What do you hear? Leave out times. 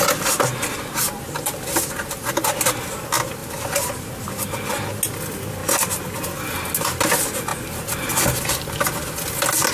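A cardboard retail box with a plastic hang tab being handled and opened by hand: irregular taps, clicks, scrapes and rustles of the paperboard as the sealed flap is worked open.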